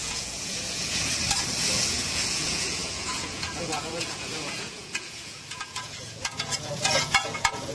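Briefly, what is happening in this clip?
Chowmein noodles sizzling on a large flat griddle as they are stir-fried with two metal spatulas.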